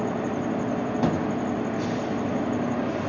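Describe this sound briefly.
A fire engine's diesel engine running as the ladder truck pulls out of the station.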